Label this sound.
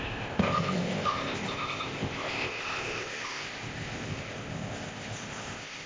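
engine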